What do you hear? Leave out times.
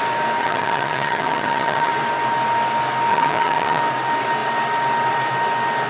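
Thermomix food processor blending cooked sweet potatoes into a purée at speed 6: a steady motor whir with a constant high whine.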